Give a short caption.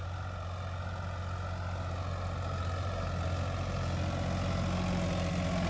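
Sonalika tractor's diesel engine running steadily under load as it pulls a disc harrow through dry soil.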